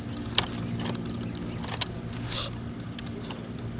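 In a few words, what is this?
trolling motor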